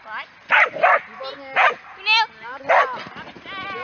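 A dog barking excitedly: four short, sharp barks about a second apart, with a high-pitched excited voice between them.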